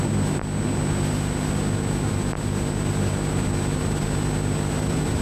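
Steady low electrical or ventilation hum of the room and sound system, with a few faint clicks.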